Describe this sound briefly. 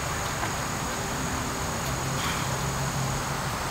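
Steady high-pitched chirring of insects, with a faint low hum underneath.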